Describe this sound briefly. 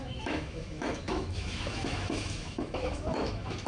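Large fish-cutting knife working through Spanish mackerel on a wooden chopping block: about ten sharp knocks at uneven intervals as the blade strikes the block, with a steady low rumble behind.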